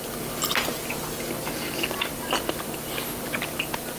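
Someone biting and chewing a strawberry Melona frozen milk ice cream bar: quiet, scattered mouth clicks and smacks, with one sharper click under a second in.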